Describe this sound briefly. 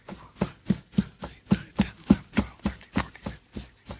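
A marker writing on a whiteboard.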